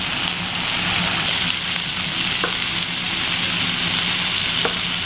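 Marinated galbi sizzling on a hot black plate over a tabletop burner: a steady hiss with an occasional small pop.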